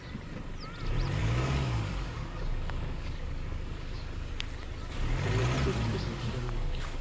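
Road traffic: two motor vehicles passing by, the first about one and a half seconds in and the second about five and a half seconds in, each swelling and fading over a steady low rumble.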